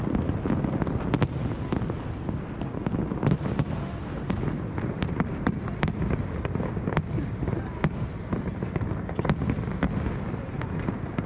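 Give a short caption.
Aerial fireworks going off in a continuous barrage: many sharp cracks and bangs, one after another, over a steady low rumble of bursts.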